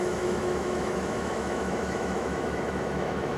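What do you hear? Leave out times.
NSW 42 class diesel-electric locomotive, with its EMD 16-cylinder two-stroke engine, idling steadily as it is turned slowly on a turntable.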